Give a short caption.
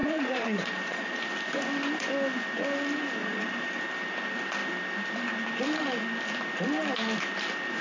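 A person's voice murmuring faintly, broken by scattered sharp clicks and knocks of handling.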